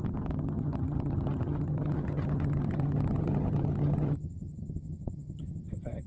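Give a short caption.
Falcon 9 first stage's nine Merlin engines in ascent: a loud, steady low rumble with rapid crackling that grows slightly louder.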